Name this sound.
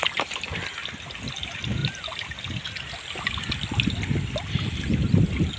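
water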